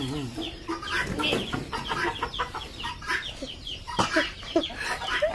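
Domestic hens clucking, with short calls repeating throughout. Right at the start, a short pitched cry falls away within about half a second.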